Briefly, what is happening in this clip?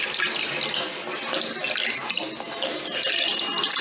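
Running water, like a tap pouring into a sink: a dense, steady splashing hiss.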